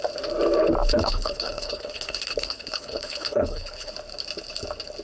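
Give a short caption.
Water sound picked up underwater by the diver's camera.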